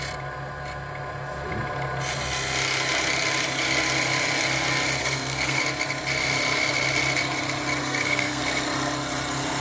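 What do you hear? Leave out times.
Small wood lathe running with a steady motor hum while a hand turning tool cuts a spinning wooden pen blank, making a hissing scrape.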